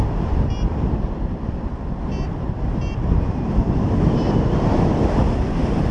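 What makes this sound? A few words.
wind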